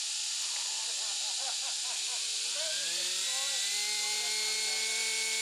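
Nitro RC helicopter's glow engine running with a steady high hiss. About two seconds in, a rising whine comes in as the rotor head spools up, then settles into a steady pitch about a second later.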